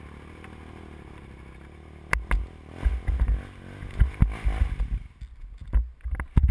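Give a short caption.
Kawasaki KFX 400 quad's single-cylinder engine idling steadily, with a couple of sharp knocks.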